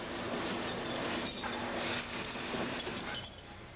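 Tire chains faintly clinking and jangling as they are draped and worked over a truck tire by hand, cutting off about three and a half seconds in.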